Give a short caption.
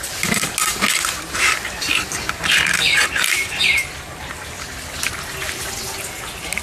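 Metal cooking utensils and dishes clinking and knocking in irregular clusters of sharp clanks.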